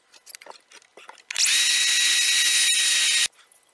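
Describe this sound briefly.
Makita 36V cordless circular saw running in four steady stretches with short pauses between, making slightly bevelled cuts along the inner lines of hardwood floorboards so that the boards' meeting edges close neatly.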